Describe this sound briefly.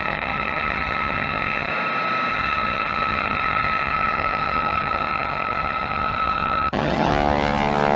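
Jet fighter engines running on the ground, the F-22 Raptor's twin Pratt & Whitney F119 turbofans: a steady whine with several held tones.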